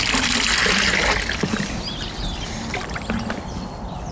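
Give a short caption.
Water trickling and splashing from a bait bucket at the water's edge, in two spells.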